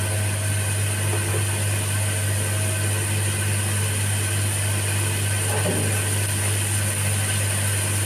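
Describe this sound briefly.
Steady low mechanical hum from a running machine.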